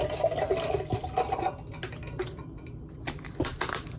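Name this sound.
pouring water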